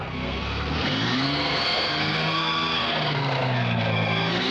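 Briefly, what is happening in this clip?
A CVR(T) Scimitar light tank driven hard over rough ground, its engine note rising and falling again and again as it revs and eases off.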